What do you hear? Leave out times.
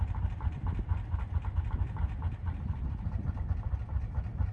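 Lanz Bulldog tractor's single-cylinder two-stroke hot-bulb engine running with a steady, rapid thumping.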